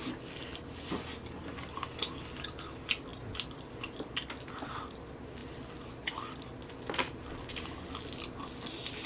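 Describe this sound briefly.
Close-up chewing and biting of crispy fried chicken.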